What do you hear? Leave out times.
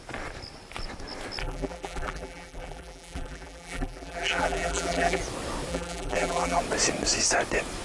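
Hushed whispering, with rustling and crackling of dry grass and brush as people move on foot.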